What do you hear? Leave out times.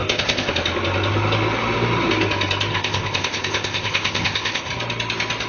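JCB 3DX backhoe loader's diesel engine running under load with a rattling clatter and a steady whine, as the front loader bucket pushes into a sand pile.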